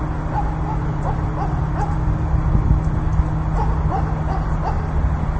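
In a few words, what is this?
dog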